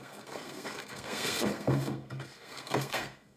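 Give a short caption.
Cardboard laptop box and white foam packing pieces being handled and pulled apart.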